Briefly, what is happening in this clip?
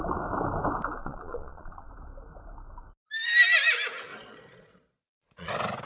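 A string of separate animal sounds.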